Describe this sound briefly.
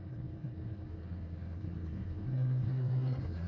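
Tank engine running with a deep, steady drone, growing steadily louder as the tank approaches.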